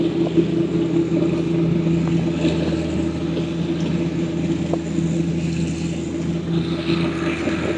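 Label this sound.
tractor engine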